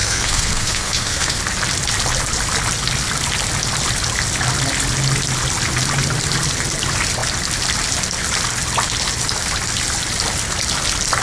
Thunder Storm And Rain (Outside Apt)
Recording a storm going on outside my apartment. Phone was sat in the window while recording with a screen in the way.
Weather, Rain, Lightning, Ambience, Thunder, Thunderstorm, Storm